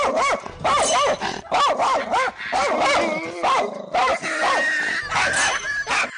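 Recorded dog barking played loud through a small portable loudspeaker: rapid, repeated barks about two a second, thinning out and quieter after about six seconds.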